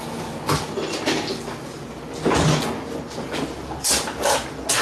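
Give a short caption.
Off-camera kitchen handling noises.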